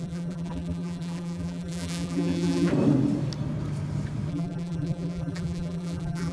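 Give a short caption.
Inside the cabin of a Frecciarossa 1000 high-speed train rolling slowly into a station: a steady low hum.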